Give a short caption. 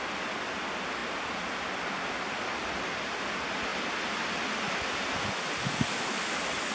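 Steady outdoor wind, an even hiss with no voice.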